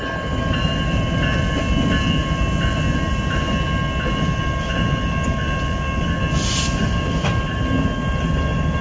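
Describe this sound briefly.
A group of Norfolk Southern diesel locomotives passing at a grade crossing: a steady engine rumble with wheels on the rails, over a steady ringing tone from the crossing signal.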